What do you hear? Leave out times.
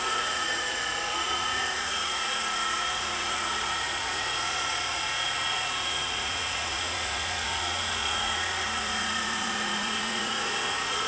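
Small electric RC helicopter (E-flite SR120) flying: the steady high whine of its electric motor and spinning rotors, wavering slightly in pitch as it manoeuvres.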